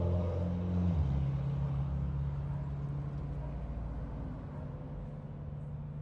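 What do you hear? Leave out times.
A motor vehicle engine running steadily.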